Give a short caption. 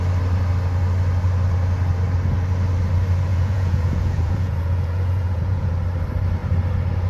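Shantui crawler bulldozer's diesel engine running steadily under load as the dozer pushes soil, a low, even drone.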